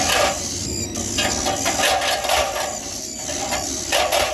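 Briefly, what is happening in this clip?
Nestling birds giving harsh, raspy begging calls in short bursts, several times over a steady background hiss.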